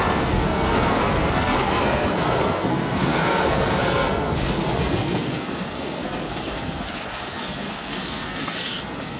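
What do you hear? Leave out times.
Freight train of bogie oil tank wagons rolling past close by: steady rumble of steel wheels on rail with rhythmic clickety-clack and now and then a short wheel squeal.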